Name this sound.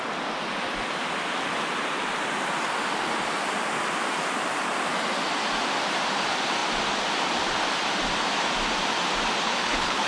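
spillway water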